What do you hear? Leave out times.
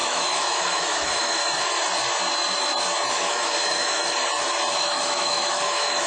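Handheld paint spray gun and its air supply running steadily: an even blower-like whoosh with a steady high whine and a lower hum on top.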